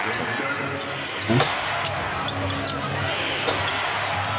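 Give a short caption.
Basketball broadcast sound from an arena: a steady crowd din with a basketball bouncing on the hardwood court now and then.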